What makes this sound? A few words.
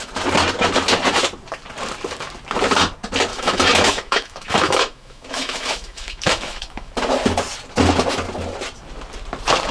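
knife chopping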